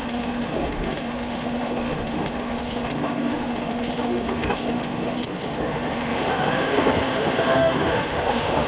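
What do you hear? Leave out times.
Stand mixer motor running as its beater creams butter and powdered sugar in a stainless steel bowl, with a steady whine. It runs at low speed.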